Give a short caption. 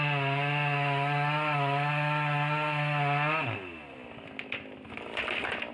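Two-stroke chainsaw running at high revs and cutting wood, its pitch wavering under load.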